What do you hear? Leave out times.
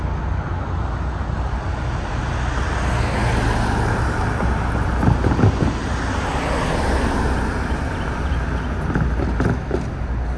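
Steady low rumble of vehicles rolling past at the railroad crossing, with wind on the microphone.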